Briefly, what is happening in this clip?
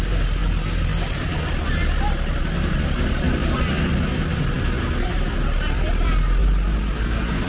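Busy city street traffic: a steady din of passing cars, taxis and buses.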